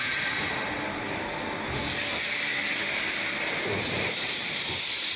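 Running evaporator core assembling machine and factory-floor machinery: a steady hiss over a low rumble, swelling about one and a half seconds in and again near the end.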